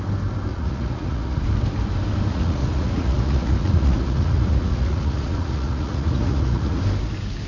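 Car driving along, a steady low rumble of engine and tyres heard from inside the cabin, easing slightly near the end.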